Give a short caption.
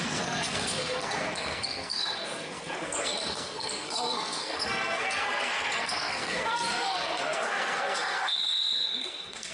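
Basketball being dribbled on a hardwood gym court amid players' and spectators' voices during a game.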